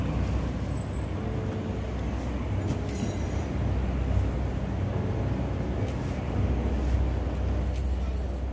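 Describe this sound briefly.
Steady low rumble of street traffic and vehicle engines, with a faint hum that comes and goes.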